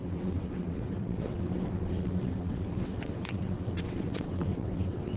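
A steady low hum with faint bird chirps, and a handful of sharp clicks and taps between about three and four and a half seconds in as a Florsheim Essex leather dress boot steps onto a foam egg carton on concrete, before any crushing.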